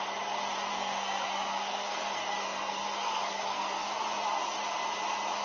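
Countertop blender motor running steadily at full speed, beating thick chocolate cake batter of eggs, butter, flour and milk, with an even whirring hum.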